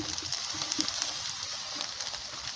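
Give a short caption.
Boiled potatoes and a lump of butter sizzling in a pot on a gas burner, a steady hiss with fine crackles: the milk has boiled away and the butter is melting in the hot pot.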